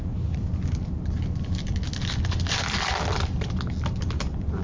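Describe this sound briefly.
Hands crinkling and tearing at plastic-foil trading-card pack wrappers while handling cards.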